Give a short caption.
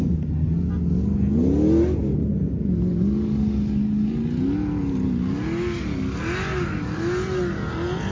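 Car engines revving hard, their pitch climbing and dropping over and over, with more than one engine running at once. A steady engine drone continues underneath.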